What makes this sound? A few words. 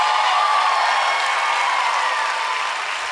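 applause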